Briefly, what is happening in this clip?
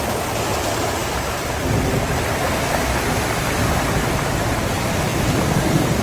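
Cars driving through a flooded street, tyres swishing and splashing as they throw up water.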